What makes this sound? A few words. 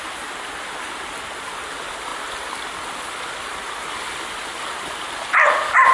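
dog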